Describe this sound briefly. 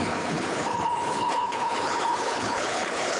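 Radio-controlled model buggies racing on a carpet track: a steady noise of motors and tyres, with a steady high tone that comes and goes a few times and a couple of short dull knocks.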